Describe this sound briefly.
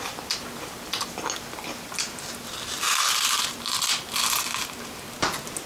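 Mouth crunching and chewing a cheese-flavoured Umaibo puff stick.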